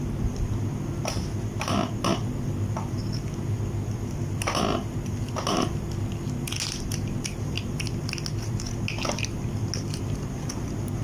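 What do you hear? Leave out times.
Thin plastic being handled: scattered light clicks and crinkles as a plastic food tray is moved and a plastic sauce sachet is squeezed out, over a low steady background hum.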